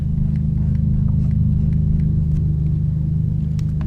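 Steady low electrical hum, with faint, scattered light taps and scratches of a stylus on a Wacom Intuos Pro pen tablet as short strokes are drawn.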